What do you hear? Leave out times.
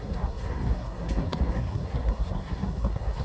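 Pedal boat underway: a steady low rumble with light, irregular clicks and clatter from the boat's pedal drive and paddle working through the water.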